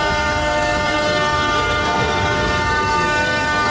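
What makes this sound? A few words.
ship horn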